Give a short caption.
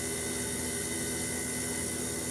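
Emerson Quiet Kool DE44F-A dehumidifier switched on with a click at its control knob; its compressor and fan start and run with a steady hum.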